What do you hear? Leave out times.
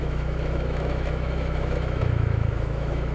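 Small motor scooter being ridden: steady engine and road noise under heavy wind rumble on the microphone.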